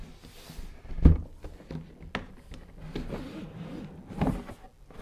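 Cardboard board-game box being turned over and handled on a wooden table, with a soft thump about a second in as it is set down, then a light click and faint scuffing as the lid is worked loose.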